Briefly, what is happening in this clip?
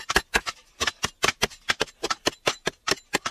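A metal blade chopping into hard, dry, stony soil.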